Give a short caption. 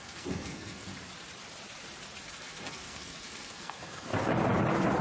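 Steady rain on a zinc roof with thunder.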